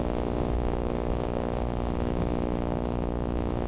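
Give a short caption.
Loud, steady electrical hum with hiss from an old VHS tape transfer, carrying no game sound.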